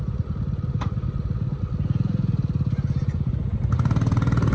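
Motorcycle engine running, with a sharp click about a second in; about four seconds in the engine gets louder and brighter as the throttle opens.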